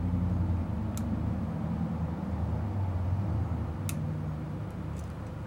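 A steady low motor rumble that fades toward the end, with a few faint light clicks.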